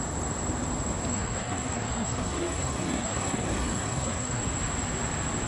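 Steady outdoor background noise: a constant low rumble with a thin, high, steady whine over it.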